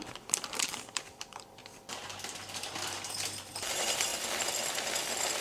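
Plastic bag of rolled oats crinkling as it is handled, then dry old-fashioned rolled oats pouring into a glass jar as a steady rattling hiss through the last couple of seconds.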